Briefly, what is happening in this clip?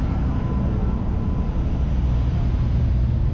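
Strong wind buffeting the microphone on the open deck of a moving tour boat, a steady rumble throughout, with the rush of the boat's wake and engine beneath it.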